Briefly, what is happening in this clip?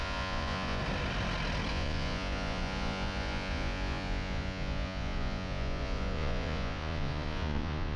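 2005 New Holland LB90-B backhoe loader's diesel engine running steadily and loudly as the machine digs into a dirt pile with its front loader bucket and drives.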